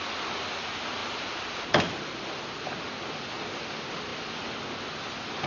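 Steady background hiss with two sharp clicks, about four seconds apart, from hands handling wiring and connectors at an engine-bay fuse box.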